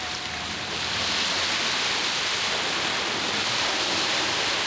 This is the sound of Weymouth beach approaching dusk, recording the sea gently encroaching further inward.